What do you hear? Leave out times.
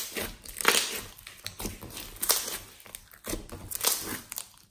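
Hands kneading, squeezing and stretching glossy slime with foam beads and glitter mixed in: a run of irregular sticky crackles and clicks.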